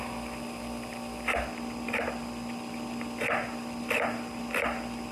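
Chef's knife cutting through a small head of green cabbage and knocking on a white plastic cutting board: six short knocks at uneven intervals, starting about a second in.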